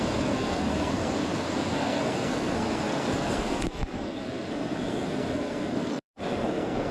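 Steady rush of flowing creek water, with a single sharp knock about four seconds in.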